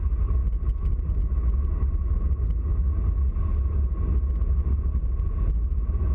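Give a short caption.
Wind buffeting a handlebar-mounted camera's microphone on a fast road-bike descent, a loud steady low rumble, with tyre noise on tarmac and a thin steady hum above it.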